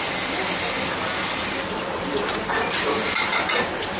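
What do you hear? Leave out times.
Kitchen work sounds: a steady hiss with a few sharp knocks and clatters.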